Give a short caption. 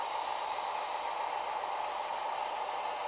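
Model diesel locomotives and boxcars rolling past on the track, a steady whirring rattle of motors, gears and wheels on rail.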